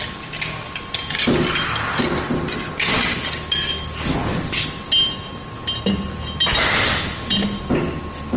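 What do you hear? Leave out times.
Metal clinks, clicks and scraping from hand work on a radial-engine cylinder as it is slid down over the piston and its compressed rings.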